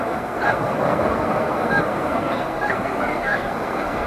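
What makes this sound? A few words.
seabird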